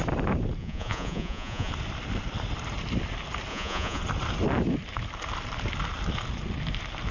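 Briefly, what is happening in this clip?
Wind buffeting the camera microphone of a mountain bike ridden fast downhill on a dirt trail, mixed with the rumble and rattle of the bike's tyres and frame over the ground. The noise is loud and continuous.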